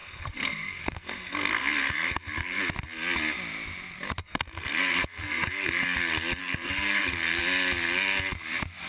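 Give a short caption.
Motocross dirt bike engine, recorded from the rider's helmet camera, revving up and dropping back again and again as the rider accelerates and shifts around the track.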